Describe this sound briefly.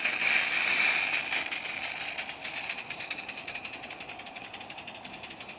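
Aster Krauss 0-4-0 gauge 1 live steam locomotive, gas fired, running with a rapid, even patter of exhaust beats and a steady steam hiss.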